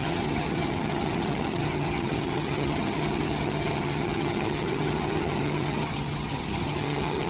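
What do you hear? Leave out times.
Heavy truck's diesel engine idling steadily, with a few small clicks over it.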